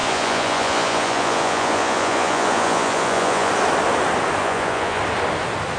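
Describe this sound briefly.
Wind buffeting the microphone over breaking surf.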